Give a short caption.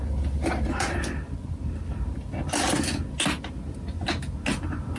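A small key being pushed into and twisted in the front latch lock of a display case, making a string of short, sharp clicks and light scrapes.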